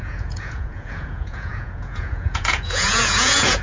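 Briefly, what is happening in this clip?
Cordless drill driving a screw through a metal gate bracket into a wooden 2x4.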